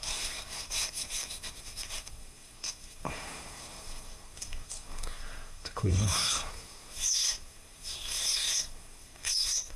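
Small round metal file rasping in short, uneven strokes against a plastic model kit part, cleaning off the burr left where the part was cut from the sprue. The strokes get louder in the second half.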